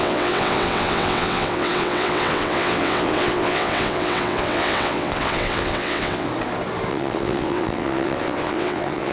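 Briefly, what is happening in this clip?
Drift car's engine revving hard, its pitch bouncing rapidly up and down as the throttle is worked, over tyres squealing through a smoky slide.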